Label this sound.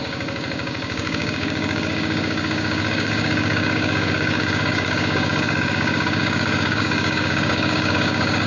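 hand tractor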